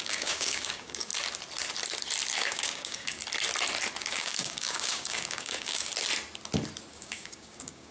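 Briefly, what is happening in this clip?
Clear plastic wrap crinkling and tearing as it is pulled off paper-wrapped coin rolls.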